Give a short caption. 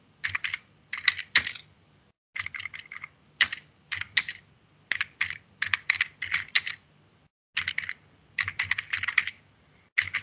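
Typing on a computer keyboard: short bursts of clicking keystrokes with brief pauses between words.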